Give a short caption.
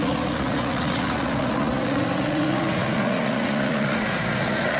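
Supercharged V8 of a blue 1969 Camaro pro street car running as the car drives off. Its pitch climbs and dips several times with the throttle.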